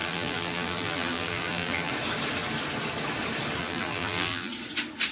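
Kitchen tap running cool water over dry black beans in a colander measuring cup in the sink. The water stops about four and a half seconds in, and the colander is then given a few quick shakes to drain it.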